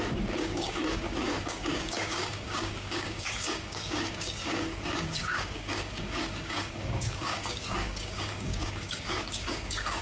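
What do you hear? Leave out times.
Close-up crunching of ice coated in matcha powder being bitten and chewed: a dense run of irregular sharp cracks and crunches.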